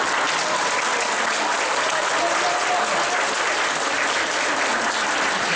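Audience applauding steadily, a dense round of many hands clapping.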